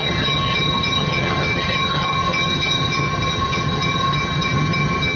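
Diesel locomotive engine running steadily as the locomotive approaches slowly down the track.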